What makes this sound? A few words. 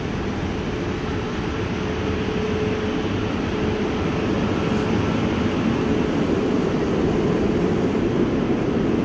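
airplane cabin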